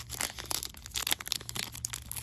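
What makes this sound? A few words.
foil wrapper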